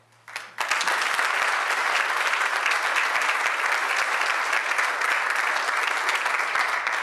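Small audience applauding, starting about half a second in, holding steady and dying away near the end.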